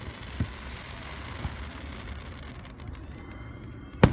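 Fireworks display going off: a steady hiss with two small distant pops, then one loud sharp bang near the end.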